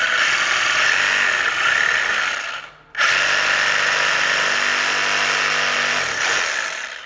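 Reciprocating saw cutting through a plastic standoff, running in two bursts of about three seconds each with a brief stop between them, then cutting off.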